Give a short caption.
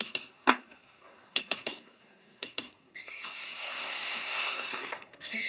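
Wooden mallet striking a steel chisel into a log, in quick runs of sharp knocks separated by short pauses.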